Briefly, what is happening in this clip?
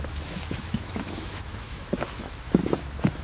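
A group of people moving about: footsteps and shuffling, faint indistinct voices and scattered short knocks, over a steady low rumble.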